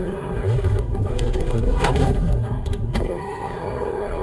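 Car horn sounding a steady two-tone note in long blasts: one of about a second, a shorter one right after, and a longer one near the end. A brief rushing noise fills the gap between them.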